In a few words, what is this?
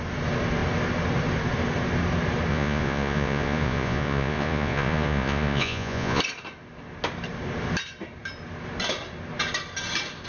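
gas burner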